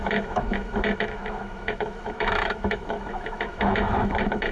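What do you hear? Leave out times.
A 49er skiff sailing at speed: dense, irregular clicking and rattling from its hull and fittings, over a steady rush of water and wind.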